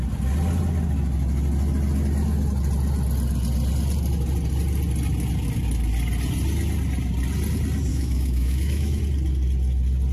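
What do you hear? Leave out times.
A car engine running steadily, loud and low-pitched.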